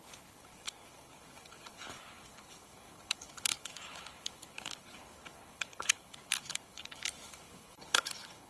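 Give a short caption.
Hands handling and fitting hard plastic parts.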